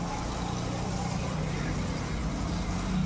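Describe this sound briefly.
Water from a hose spraying onto an auto-rickshaw's metal tappet cover and splashing on a wet concrete floor, rinsing it off. A steady low rumble runs underneath.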